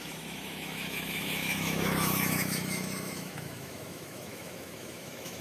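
A motor vehicle passing close by: its engine hum grows louder to a peak about one and a half seconds in, then fades away.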